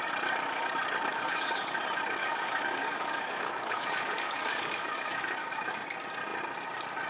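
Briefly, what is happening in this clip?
A steady mechanical whine made of several fixed high tones, with scattered clicks and a few short high chirps over it.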